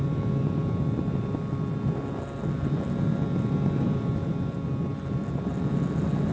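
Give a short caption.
HobbyKing Bix3 RC plane in flight, heard from a camera on board: the electric motor and propeller give a steady hum with several held tones over the rush of air past the airframe and microphone.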